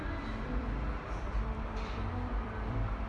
Cra., Medellín, Antioquia, Colombia - Universidad de Medellín, odontología
Descripción
Sonido tónico: Agua fluyendo, música de ambiente
Señal sonora: Utensilio dental, intervención odontólogo
Micrófono dinámico (Celular)
Altura 1 metro
Duración 3:11
Grabado por Luis Miguel Henao y Daniel Zuluaga